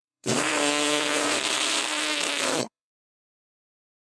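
A single long fart, pitched with a buzzing tone, lasting about two and a half seconds and cutting off suddenly.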